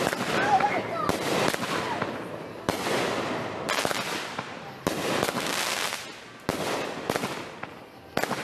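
Aerial fireworks bursting: about a dozen sharp bangs at uneven intervals, each trailed by a fading crackle, stopping shortly before the end.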